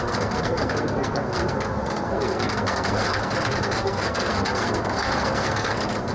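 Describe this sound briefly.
Steady outdoor background noise with a dense fine crackle, as of weather on the microphone under a stormy sky.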